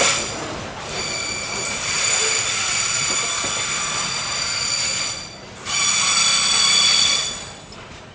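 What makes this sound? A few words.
train wagons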